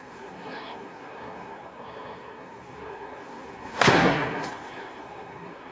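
A PXG 0317 ST blade iron striking a golf ball off a hitting mat: one sharp crack about three and a half seconds in with a short ring-out. The player judges the strike pretty good, though slightly off the heel.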